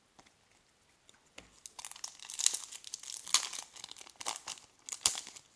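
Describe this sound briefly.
Wrapper of a trading-card pack being torn open and crinkled.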